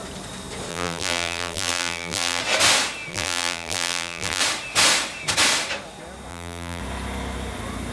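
C56 steam locomotive giving about nine sharp steam exhaust beats in an even rhythm, roughly two a second, that stop about five and a half seconds in. A steady low rumble follows near the end.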